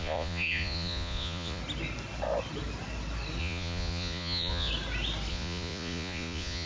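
Ducklings peeping: faint, high, short calls that slide downward, scattered throughout, with two short low clucks from the hen about half a second and nearly two and a half seconds in.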